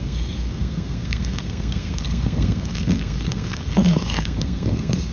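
A dachshund's small wet mouth clicks and smacks, scattered and irregular, with a louder snuffle about three and a half seconds in.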